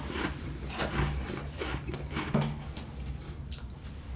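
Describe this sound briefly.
Small crunchy Chocobi snack puffs pour out of a cardboard box into a mouth with a loud rattling rush, crunched as they fall.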